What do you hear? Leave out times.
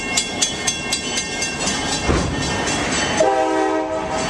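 Riding in an open-air coach of a slowly moving heritage train: steady rumble and wheel noise.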